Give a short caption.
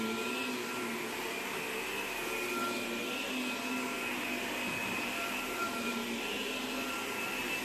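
Upright vacuum cleaner running steadily as it is pushed back and forth over carpet, its motor giving a steady high whine that wavers slightly in pitch.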